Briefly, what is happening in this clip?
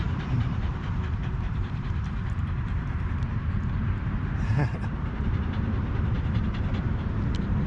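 Wind buffeting the microphone outdoors, a loud, steady low rumble.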